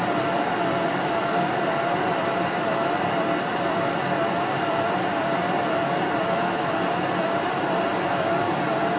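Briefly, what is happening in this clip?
Microwave plasma jet running at 250 W: a steady rushing hiss of gas and plasma.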